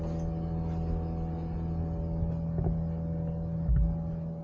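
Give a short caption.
Steady machine hum of several held tones.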